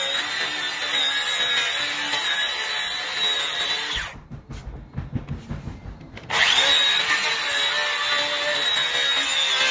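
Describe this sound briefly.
Handheld circular saw running and cutting across pine pallet slats, with a steady high whine.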